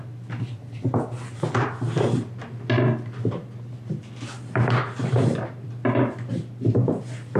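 Irregular knocks, clinks and scrapes of a spoon and dish, with handling on a wooden surface, as melted butter is spooned over thin baklava dough sheets. A steady low hum runs underneath.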